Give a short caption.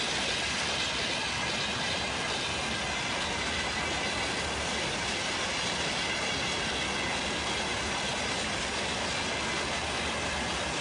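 A long freight train's wagons rolling steadily past, their steel wheels clattering over the rail joints, with a faint high squeal of wheel on rail.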